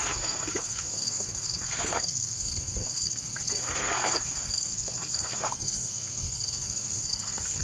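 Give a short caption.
Small waves lapping at the water's edge.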